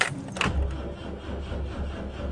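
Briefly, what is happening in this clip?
Keys rattling and clicking at the ignition of a 1973 BMW 2002tii.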